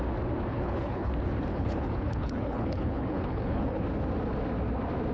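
Steady low drone of distant engine noise with a rumble, unchanging throughout, with a few faint high ticks in the middle.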